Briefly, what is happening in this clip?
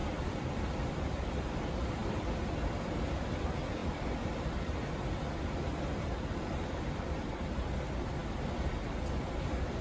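Steady engine and road drone inside a Mercedes-Benz Travego coach cruising at motorway speed, heard from the driver's position.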